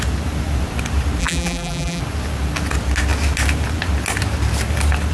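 Origami paper being folded and creased by hand: faint, scattered crisp crackles of the paper, a few sharper ones about two and a half to four seconds in, over a low steady hum.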